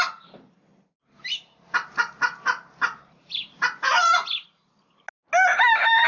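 Chickens clucking in short, quick calls, then a rooster crowing about five seconds in, one long call held at a steady pitch.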